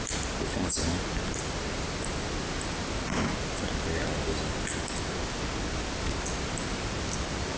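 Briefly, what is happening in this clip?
Irregular clicking from computer input as on-screen notes are selected and erased: about fifteen to twenty sharp clicks at uneven spacing, a few of them louder, over a faint steady hiss.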